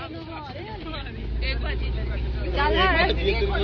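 A motorboat's engine starts about a second in and then runs steadily with a low hum, under people's voices.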